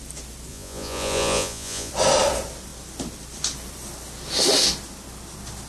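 Three short breathy puffs of air, the last and loudest about three-quarters of the way in, with two faint clicks in between.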